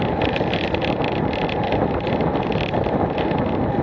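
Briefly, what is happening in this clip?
Steady wind rush buffeting the Garmin VIRB action camera's microphone on a road bicycle riding at over 20 mph, with tyre noise from the tarmac underneath.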